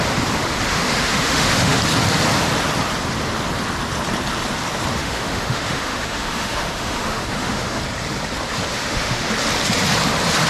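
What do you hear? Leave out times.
Sea waves breaking and washing over shoreline rocks.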